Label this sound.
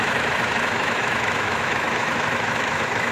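truck engine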